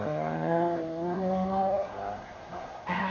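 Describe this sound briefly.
Rally car engines, Peugeot 205s among them, revving hard through a tight bend one car after another. The revs drop as each car brakes into the corner and climb again as it accelerates away.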